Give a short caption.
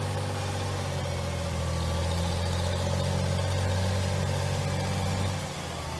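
1960 Farmall 460 tractor engine running steadily while the tractor is driven.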